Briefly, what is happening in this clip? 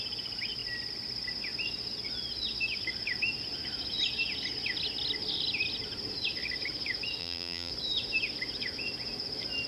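A steady, high-pitched insect trill runs throughout, with many short bird chirps and calls over it and a few sharper, louder chirps now and then.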